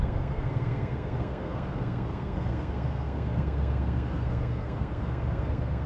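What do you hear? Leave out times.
Motorboat engines running with a steady low rumble as boats pass on the water.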